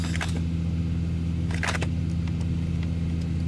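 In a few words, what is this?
truck engine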